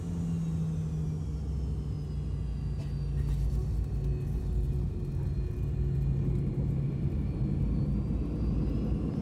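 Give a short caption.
Cabin sound of a rear-engined jet airliner on final approach.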